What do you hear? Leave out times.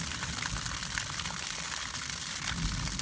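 Water streaming down a wall and splashing steadily onto the ground, a continuous hiss and splatter like heavy rain, with a low rumble underneath.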